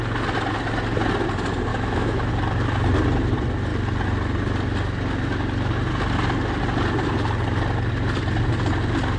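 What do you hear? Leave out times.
Motorcycle engine running steadily at low speed while the bike rides a rough dirt track.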